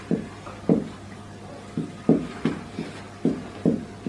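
Marker pen writing on a whiteboard: a faint, irregular string of short, soft taps of the tip on the board, about two a second.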